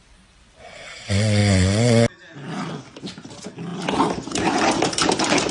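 One loud, rippling snore about one and a half seconds in. Then a Jack Russell-type terrier growls in rough, rapid bursts as it shakes a rubber chicken toy.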